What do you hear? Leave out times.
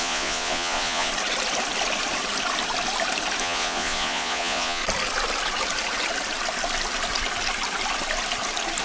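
Running river water, a steady, even rush that is bright rather than deep and never lets up.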